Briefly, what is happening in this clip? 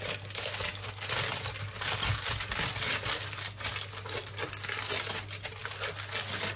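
Block of cheese grated on a stainless steel box grater.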